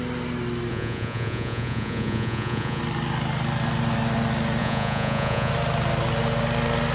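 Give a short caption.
Toro Grandstand stand-on mower running steadily under load, its engine and cutting deck mowing wet grass on a slope.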